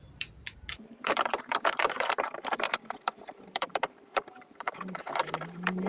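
Irregular metallic clicking and rattling of a ratchet and socket working on the bumper's mounting bolts. In the last two seconds an engine runs up steadily in pitch and then drops.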